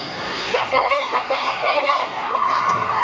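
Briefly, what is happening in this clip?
Basketball play on a hardwood gym court: sneakers squeaking in short, repeated squeals and a basketball bouncing, over steady crowd chatter.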